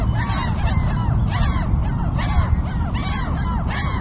Montreal: St. Lawrence River at Verdun - St. Lawrence River at Verdun
equipment used: IRiver IFT-300 MP3 Player
Seagulls screaming on the ice of freezing St. Lawrence River at Verdun
QC, Canada, 15 February 2006, 17:00